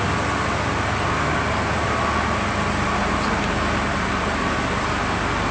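Steady street traffic noise with the low, even hum of running engines.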